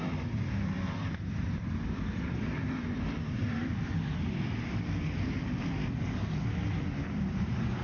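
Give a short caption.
A pack of F1 stock cars' V8 racing engines running loud and continuously during a race heat, their pitch rising and falling as the cars accelerate and pass.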